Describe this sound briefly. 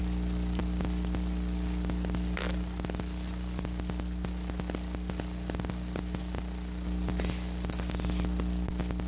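Steady electrical hum and faint hiss.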